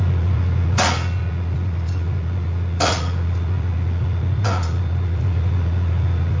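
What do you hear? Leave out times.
Metal kitchen tongs clicking against a large black pan.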